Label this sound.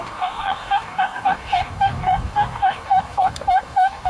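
turkey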